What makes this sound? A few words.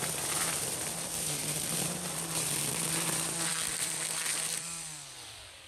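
string trimmer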